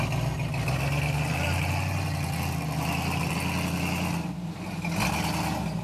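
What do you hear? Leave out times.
Built 350 cubic-inch V8 of a propane-fed rock-crawling buggy, its engine note rising and falling as the throttle is worked on a rock climb.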